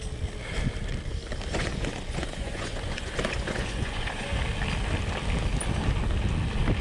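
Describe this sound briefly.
Wind rushing over an action camera's microphone while a Priority 600X trail bike rolls over a dirt singletrack trail, rattling with many short knocks and clicks over bumps.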